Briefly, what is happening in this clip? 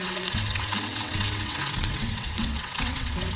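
Onion, garlic, ginger, curry leaves and green chillies sizzling as they fry in hot oil in a small non-stick wok, a steady hiss with scattered crackles.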